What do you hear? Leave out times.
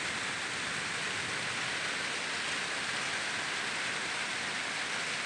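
Heavy rain pouring steadily onto corrugated metal roofing and foliage, an even unbroken patter.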